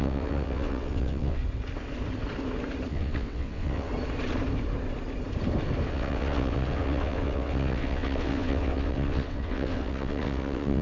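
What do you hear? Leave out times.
Wind rushing over the camera microphone and mountain-bike tyres rumbling on a dirt trail during a fast downhill run.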